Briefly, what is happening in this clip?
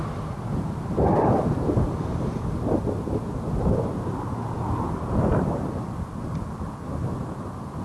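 Muffled outdoor ambience through an action camera's built-in microphone: a low rumble with wind on the microphone and scattered thumps.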